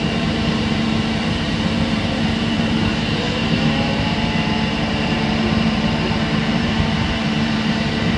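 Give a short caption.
Crane engine running steadily under load, a low droning hum, as the suspended pump column is lowered into place.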